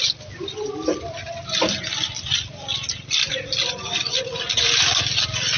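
Leaves and vine stems rustling and crackling as ivy gourd (kundri) fruits are pulled off the vine by hand, loudest in the second half.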